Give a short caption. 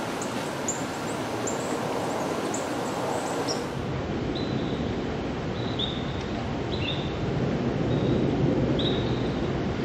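Small birds chirping faintly over steady background noise.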